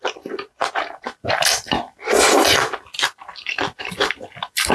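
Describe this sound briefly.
Close-up eating sounds of kalguksu noodles.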